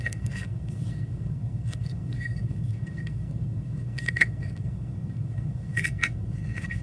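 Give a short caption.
Wadding being stuffed into a Zippo lighter's steel insert: soft scraping and rustling.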